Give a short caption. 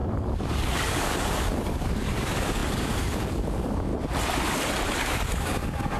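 Wind rumbling steadily on the microphone at the sea's edge.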